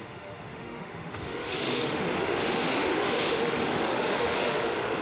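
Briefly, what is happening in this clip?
The inside of a moving metro train car.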